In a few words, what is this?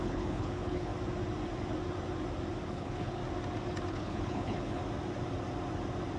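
ship machinery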